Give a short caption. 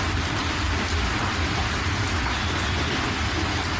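Steady rainfall: an even hiss of rain with individual drops ticking here and there, and a steady low rumble underneath.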